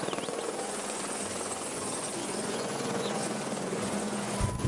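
Helicopter in flight: rapid, steady blade chop from the rotor with a steady high whine above it. About four and a half seconds in, a louder low rumble comes in.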